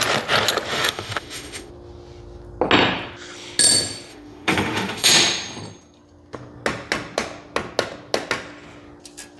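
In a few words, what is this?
steel parts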